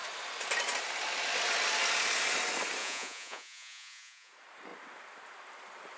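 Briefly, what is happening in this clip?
Street traffic, with double-decker buses and cars passing.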